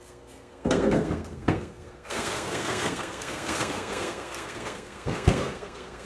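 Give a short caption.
Irregular clattering, knocking and rustling of household junk being picked up, shifted and bagged by hand, with a few louder knocks and a faint steady hum underneath.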